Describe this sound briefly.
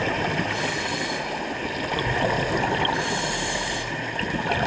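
Scuba diver breathing through a regulator underwater.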